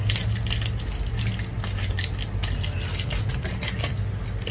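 Crinkly plastic wrapper of a Reese's peanut butter cup packet being torn and picked open by hand, a rapid run of small crackles and clicks.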